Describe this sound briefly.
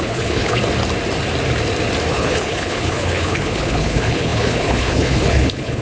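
Steady heavy rain falling on a tiled roof, a dense even hiss with no breaks. A low rumble rises and falls underneath.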